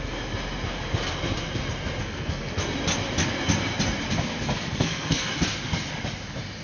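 Container wagons of a freight train rolling past, a low rumble with clusters of sharp wheel clicks over the track. The sound dies away near the end as the tail of the train passes.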